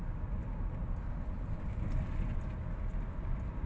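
Steady low rumble of a car driving along a paved road, heard from inside the cabin: engine and tyre noise with a few faint light ticks.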